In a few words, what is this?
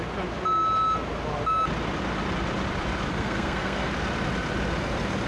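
reversing alarm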